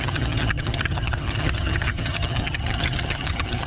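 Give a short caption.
Onboard sound of a leisure kart racing on a wet track.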